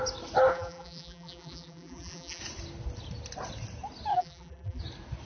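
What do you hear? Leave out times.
Five-week-old Great Dane puppy yapping.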